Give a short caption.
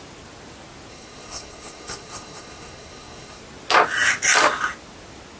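Mostly near silence.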